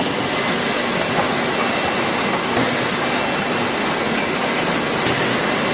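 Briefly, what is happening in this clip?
Sparkling-wine disgorging line running: an even, steady machine noise like a hiss, with a faint high whine held through it.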